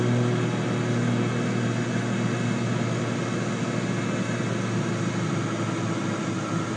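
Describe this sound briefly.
Cabin sound of a Cessna 414's twin piston engines on final approach.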